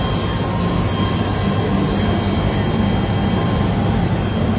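Steady mechanical hum with a faint high whine from a running CNC diamond-cutting machine for metal beads, over a constant background noise.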